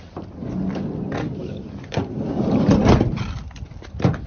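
A van's door rolling along and shutting with a bang about two and a half seconds in, with clicks and knocks of keys at the door lock around it.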